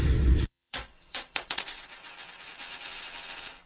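A high, bright metallic chime with a few sharp clicks, starting about a second in and dying away by two seconds, followed by a fainter high shimmer near the end.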